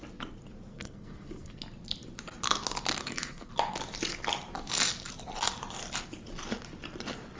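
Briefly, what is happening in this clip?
Close-up eating sounds: small chewing clicks.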